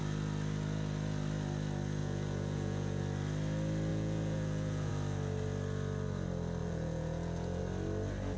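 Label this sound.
ATV engine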